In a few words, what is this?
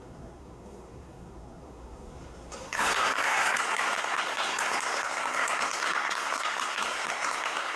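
applause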